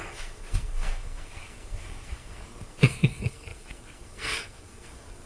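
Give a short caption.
Anatolian Shepherd–Great Pyrenees mix puppy breathing and snuffling through its nose as it lies chewing a toy.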